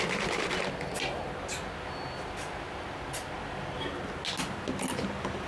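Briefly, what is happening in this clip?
Hands working skin in a head massage.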